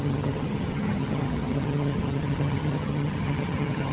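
A vehicle engine idling: a steady low hum with no change in pitch.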